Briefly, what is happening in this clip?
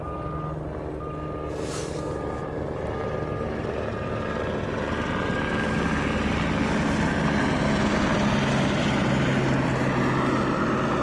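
Helicopter running close by, its rotor and engine getting louder as it lifts off and flies across the slope.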